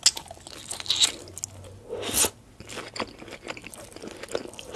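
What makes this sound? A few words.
eating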